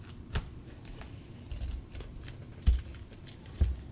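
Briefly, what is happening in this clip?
Foil-wrapped trading card packs being shuffled and stacked by hand on a tabletop: irregular light taps and wrapper crinkles, with a few duller knocks as packs are set down and squared into a pile.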